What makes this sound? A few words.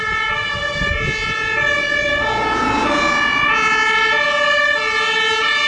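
siren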